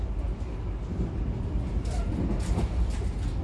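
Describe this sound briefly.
Steady low rumble of a passenger train coach heard from inside the carriage.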